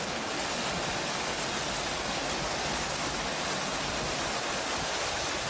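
Muddy floodwater rushing against and over a car's bonnet as the car drives through it, a steady, even rush of water.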